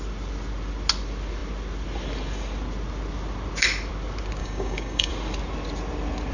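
Boker Kwaiken folding knife with wooden handle scales being flicked open and shut: the blade snaps into place with sharp metallic clicks, one about half a second in, a much louder snap a little past halfway, and a light click near the end.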